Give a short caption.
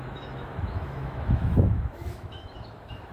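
A few short, high chiming notes ringing out at scattered moments over a steady low hum.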